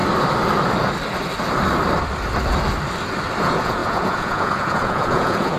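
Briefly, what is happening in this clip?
Oxy-acetylene torch flame burning steadily with an even rushing noise while brazing a cast iron plate with bronze rod.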